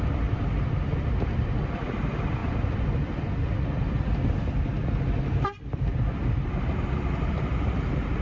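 Diesel engine of a freshly rebuilt Mercedes-Benz 1417 truck running steadily under way, heard from inside the cab as a loud low rumble, with a brief dip in the sound about five and a half seconds in.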